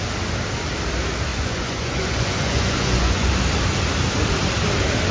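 Rain falling steadily, a continuous even hiss.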